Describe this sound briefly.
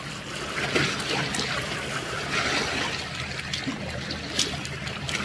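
Water trickling and lapping around a kayak, over a steady low hum.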